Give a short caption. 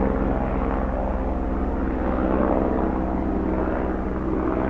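Helicopter flying overhead.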